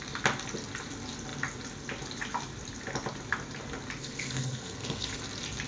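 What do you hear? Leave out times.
Besan-coated colocasia leaf pieces (alu vadi) deep-frying in hot oil: a steady crackling sizzle that starts abruptly as the pieces go in, with many sharp pops and clicks throughout.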